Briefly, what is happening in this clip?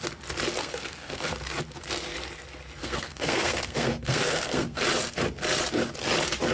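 Pink floam slime, full of tiny foam beads, kneaded and pressed by hand, giving a dense, continuous crackling with many sharp little pops.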